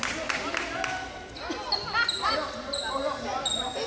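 Basketball being dribbled on a hardwood gym floor, about four bounces a second, stopping about a second in. High sneaker squeaks on the hardwood follow.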